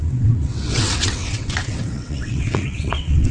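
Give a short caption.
Stiff, dry areca palm leaf sheath rustling as a thin stick is worked through it.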